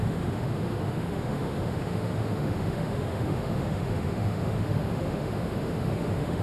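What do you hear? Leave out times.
Steady rush of ocean surf breaking along the beach, blended with wind.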